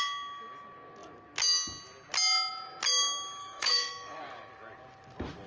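Five single-action revolver shots, each answered by a steel target plate ringing on. The first comes at the start, then a pause of about a second and a half, then four more roughly three-quarters of a second apart.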